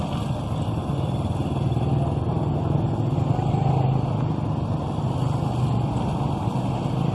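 Small motorcycles with vendor carts attached riding past one after another, their engines running steadily.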